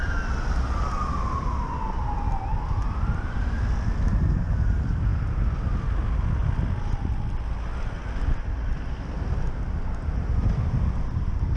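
A wailing siren rising and falling slowly, a sweep about every four seconds, growing fainter, heard over loud wind rumble on the microphone of a moving bicycle.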